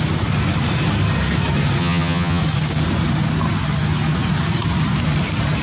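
Steady outdoor background rumble and hiss, with a low hum like distant traffic, and a few faint clicks about two and a half and four and a half seconds in.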